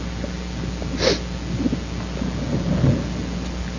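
Soft handling sounds and a brief hiss about a second in, over a steady low hum, as the priest handles the items on the side table.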